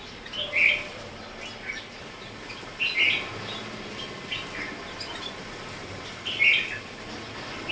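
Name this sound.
small birds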